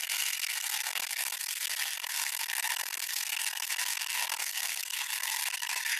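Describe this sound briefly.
Handheld earth auger's 49.9 cc single-cylinder two-stroke engine running at high revs as the 10 cm bit bores into hard, dry soil.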